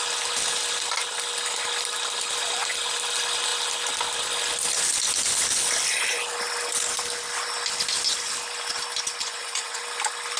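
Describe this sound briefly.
Rice being stir-fried in a wok: a spatula scrapes and clinks against the pan over sizzling.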